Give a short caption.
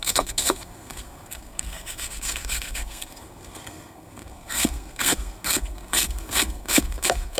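Knife chopping an onion on a wooden split-log board. A few separate cuts come first.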